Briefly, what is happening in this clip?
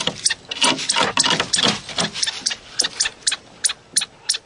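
A chipmunk's alarm call.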